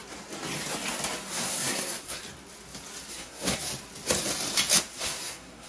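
Plastic stretch wrap being cut open and pulled off a cardboard box: crinkling and rustling, with a run of sharp crackles in the last two seconds.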